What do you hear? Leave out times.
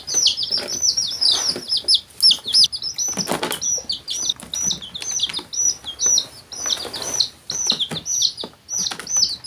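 Young chicks peeping continuously.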